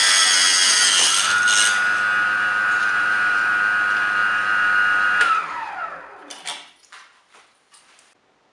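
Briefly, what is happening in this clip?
Small benchtop table saw running with a steady whine while a thin wooden strip is ripped on it.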